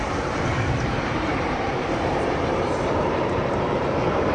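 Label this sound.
jet aircraft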